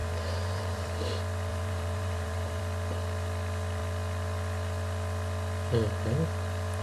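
Steady electrical hum and hiss from a noisy microphone setup. The narrator says he has not yet worked out the cause. A man's voice makes a brief sound about five and a half seconds in.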